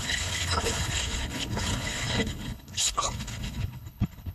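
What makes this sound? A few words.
rag rubbing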